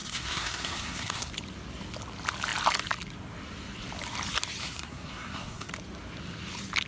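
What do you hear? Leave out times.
Hands stirring and squeezing muddy water in a terracotta clay pot, with irregular sloshing and splashing.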